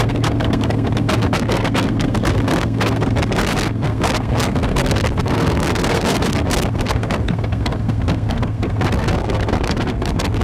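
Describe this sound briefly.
Motorcycle engine running at steady cruising speed, a low hum under gusty wind noise buffeting the microphone.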